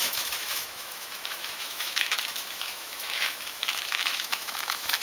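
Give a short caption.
A dog's paws scrabbling and scuffing on a wooden deck dusted with snow and dry leaves: irregular quick scrapes and taps.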